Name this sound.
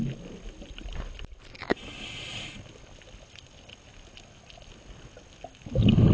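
scuba bubbles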